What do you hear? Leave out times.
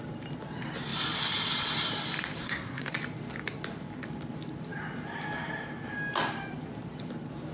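Cat eating from a small ceramic saucer.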